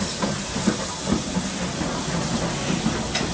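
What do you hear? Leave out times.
Ivatt Class 4MT 2-6-0 steam locomotive No. 43106 and its coaches running slowly into a station, with a steady hiss of steam.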